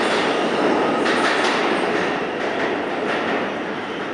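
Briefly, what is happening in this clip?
NYCT R160A subway train accelerating away from the platform.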